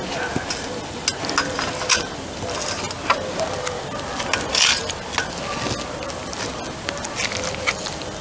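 Scattered light taps and clicks of a plastic spatula against a metal baking tray and steel platter as pieces of salt-baked salmon are lifted and the salt crust is broken up. The loudest tap comes about four and a half seconds in.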